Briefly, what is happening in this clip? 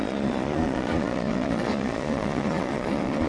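Nemesis Inferno's B&M inverted roller coaster train passing close overhead on its steel track.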